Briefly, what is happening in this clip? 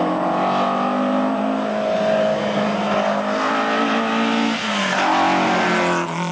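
Group A racing hatchback's engine at full throttle, revs rising and falling through the gears.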